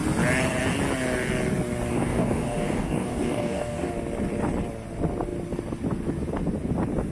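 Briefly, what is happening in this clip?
4x4 engine revving up as it drives through shallow seawater.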